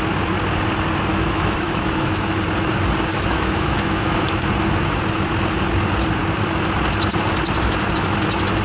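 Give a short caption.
A steady background hum with a faint steady tone.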